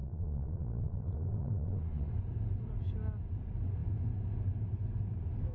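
A car driving, heard from inside the cabin: a steady low road-and-engine rumble with tyre hiss that grows about one and a half seconds in. A brief faint voice is heard midway.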